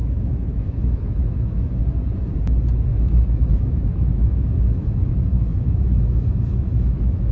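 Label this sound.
car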